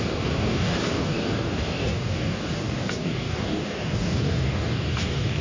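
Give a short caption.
Surf breaking against a rocky shore: a loud, steady low rush of water, with a few faint light clicks over it.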